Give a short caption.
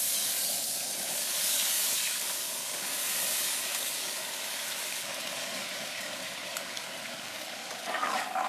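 Butter sizzling as it melts in a large hot metal pan.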